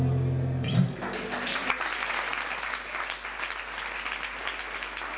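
The last strummed chord of an amplified acoustic guitar ringing and fading, cut off about a second in, then an audience applauding.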